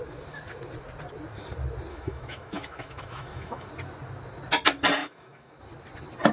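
Crickets chirring steadily in the background. About four and a half seconds in, a few sharp clatters of a spoon against the cooking pot as a layer of chicken curry is spooned onto the rice, and one more clack near the end.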